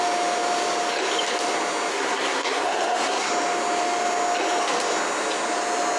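A CTA 3200-series rapid-transit car standing at the platform, its onboard equipment running with a steady whirring hum and a thin, even whine. A few light clicks sound over it, with a knock about four and a half seconds in as the doors close.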